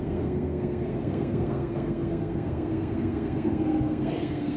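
Stockholm Metro C14 subway car arriving at a station platform: a steady low rumble with a faint whine that falls slightly in pitch. A short burst of hiss comes near the end.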